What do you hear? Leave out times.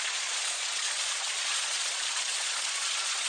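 Steady rain: an even hiss with many fine drop ticks.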